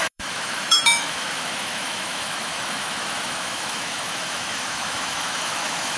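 Steady rushing of flowing river water, with a short bright chime about a second in.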